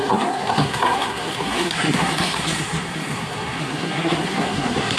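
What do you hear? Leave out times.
SANY SY225 hydraulic excavator's diesel engine running under load while its steel bucket digs into broken quarry rock, stones clattering and grinding against the bucket and each other.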